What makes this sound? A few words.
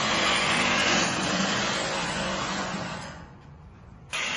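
angle grinder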